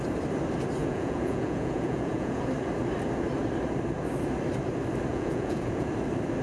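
Airbus A320 cabin noise in flight: a steady, loud, low noise of the jet engine and the airflow, heard from a seat beside the engine.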